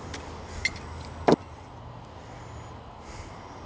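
Small metal carburetor parts and tools being handled on a workbench as a Carter AFB's choke is taken off: a few short sharp clicks and knocks, the loudest about one and a half seconds in, over a low steady hum.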